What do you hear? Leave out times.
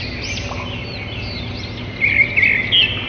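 Birdsong ambience.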